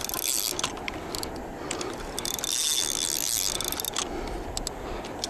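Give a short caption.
Fishing reel being cranked in short spells with pauses between, its gears whirring with a high whine and clicking, as line is wound in against a heavy weight on the hook.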